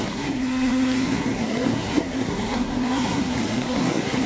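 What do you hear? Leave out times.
Sport motorcycle's inline-four engine running at steady high revs while cruising.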